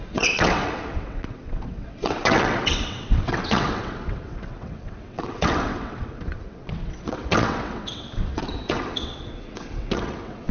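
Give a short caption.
Squash rally.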